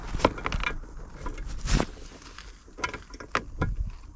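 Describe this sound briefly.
Hollow concrete blocks and rocks being handled and set, giving irregular sharp knocks and clicks of stone on concrete.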